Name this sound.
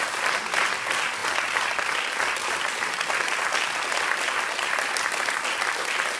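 applause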